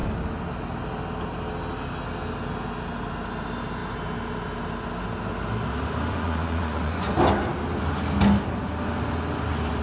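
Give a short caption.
Doosan hydraulic crawler excavators' diesel engines running steadily.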